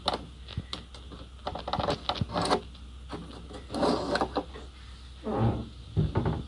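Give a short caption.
Irregular small clicks and rubbing scrapes as a fingertip presses and turns the round plastic battery cap on a Dometic caravan fridge's control panel, working it a quarter turn to get at the AAA battery.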